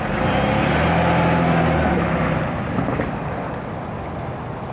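Minivan engine and tyres as it drives past and turns into a driveway, loudest about a second or two in, then fading as the van pulls away and slows to a stop. A brief click a little after two and a half seconds in.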